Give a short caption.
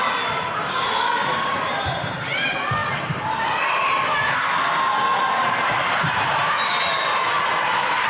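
Hubbub of a hall with several volleyball games going on at once: many overlapping voices of players and spectators, with volleyballs being struck and bouncing on the courts.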